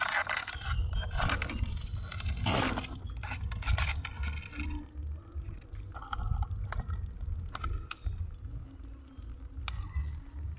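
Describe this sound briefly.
A nylon gill net being pulled by hand into a plastic bucket in shallow water while crabs are worked free of the mesh: irregular scraping and rustling with small splashes.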